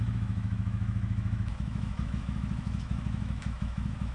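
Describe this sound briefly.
TVS Ronin motorcycle's single-cylinder engine catching and idling steadily, heard up close from a handlebar-mounted camera.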